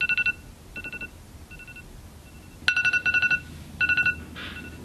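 Smartphone wake-up alarm beeping in groups of rapid pulses, with quieter and louder groups in turn; it stops about four seconds in as the alarm is dismissed.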